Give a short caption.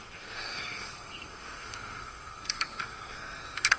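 Light, sharp clicks of multimeter test leads being handled, a handful of them.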